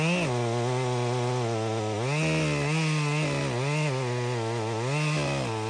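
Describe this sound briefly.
Stihl Magnum chainsaw cutting into a large tree trunk, the engine speed rising and falling over and over as the bar works through the wood.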